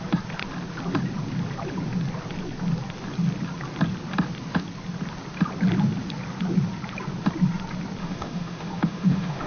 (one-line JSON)
{"title": "Pušyno g., Utena, Lithuania - Heartbeat of Nature", "date": "2018-12-15 14:02:00", "description": "Heartbeat of Nature", "latitude": "55.52", "longitude": "25.63", "altitude": "127", "timezone": "Europe/Vilnius"}